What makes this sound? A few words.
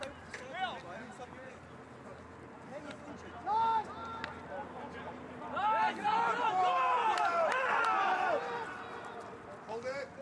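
shouting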